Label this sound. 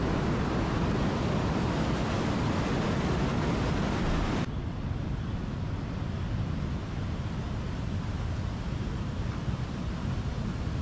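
rain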